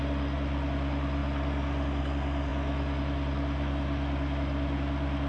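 Kubota excavator's diesel engine running at a steady, unchanging speed: a constant low drone with no revving.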